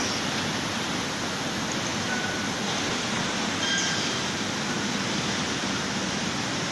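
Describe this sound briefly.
Steady running noise of an automatic carton packing line.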